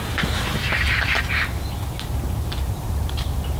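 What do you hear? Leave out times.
Cloth blanket rustling as it is pulled off a greenhouse bed of greens.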